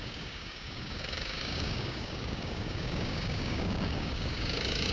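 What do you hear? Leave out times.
Piaggio MP3 three-wheeled scooter's engine idling at a standstill.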